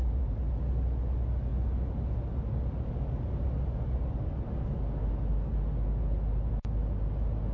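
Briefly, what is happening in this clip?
Inside the cab of a 2021 MAN TGX 18.470 truck at cruising speed: the six-cylinder diesel's steady low drone mixed with road and tyre noise.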